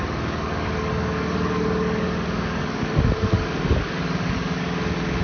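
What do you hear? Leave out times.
Steady mechanical hum with a few held tones, from a fan or motor running in the workshop.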